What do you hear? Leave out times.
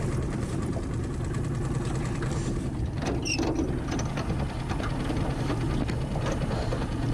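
Small outboard motor running steadily at trolling speed. A few knocks and rattles from gear moved about on the aluminum boat floor break in now and then.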